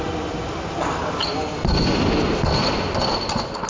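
Loaded barbell with rubber bumper plates dropped onto a wooden lifting platform after a snatch: a heavy thud about two seconds in, then a smaller bounce under a second later.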